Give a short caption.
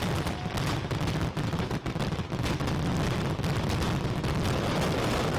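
Valencian-style nocturna barrage: strings of firecrackers hung on overhead wire lines going off together, so densely that the bangs run into one continuous, overloaded din.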